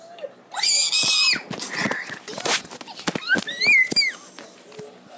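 A child giving two loud, very high-pitched squeals, the second rising and falling, with a run of sharp knocks between them.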